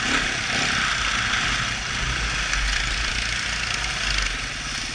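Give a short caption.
Dirt bike engine running while riding a trail, with heavy wind buffeting on the helmet-mounted microphone.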